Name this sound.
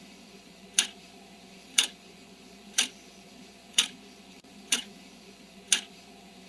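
clock tick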